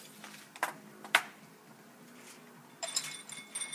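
Tea ware being handled: two sharp clicks about a second in, then, about three seconds in, a short run of light clinks that ring briefly, like porcelain and glass knocking together.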